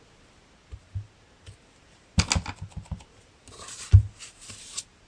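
Acrylic stamp block being handled and pressed onto a paper card panel on a craft mat: scattered light clicks and taps, a quick cluster of them about two and a half seconds in, and a soft thump a little after four seconds, with a brief paper rustle.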